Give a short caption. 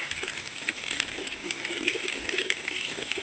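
Water pouring and splashing out of a tipped plastic gallon jug onto a table.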